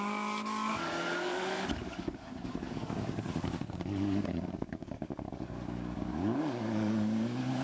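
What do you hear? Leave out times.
Rally cars driving hard through a tarmac stage one after another. Their engines rev up and drop back through gear changes, rising and falling in pitch as each car passes.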